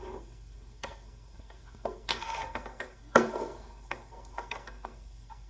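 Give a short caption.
Magnetic rods and steel balls clicking together and rubbing as a small magnetic dome is handled and adjusted.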